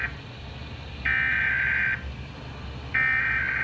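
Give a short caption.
Emergency Alert System SAME header played through a TV speaker.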